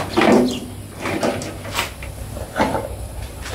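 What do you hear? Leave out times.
Ceramic plates knocking and clinking as they are lifted from a stack and handled, a string of light knocks spread through.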